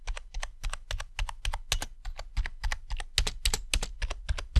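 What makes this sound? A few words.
computer keyboard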